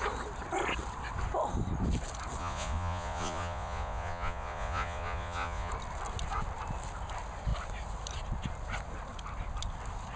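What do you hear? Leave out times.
Dogs playing outdoors, giving short yips and whines.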